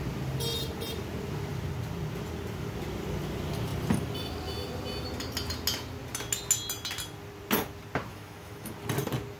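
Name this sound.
hand tools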